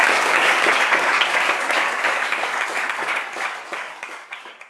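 Audience applauding, fading away over a few seconds until it is gone near the end.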